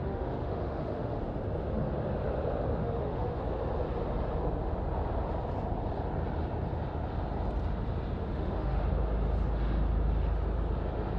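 Jet engine noise from a taxiing airliner: a steady rumble with no clear whine. A deeper low rumble swells about eight seconds in and eases off near the end.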